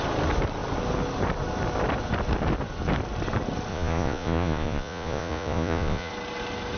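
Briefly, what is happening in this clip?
ADAC Eurocopter EC135 rescue helicopter climbing away overhead after take-off, its turbines and rotor running loud and steady.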